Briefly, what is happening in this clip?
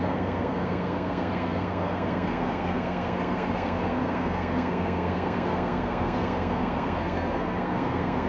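AAV-7A1 amphibious assault vehicle's diesel engine running and its steel tracks clattering as it drives past. A steady low hum runs throughout.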